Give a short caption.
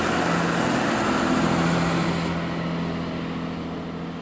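Diesel multiple-unit trains: a departing unit's diesel engines run loud.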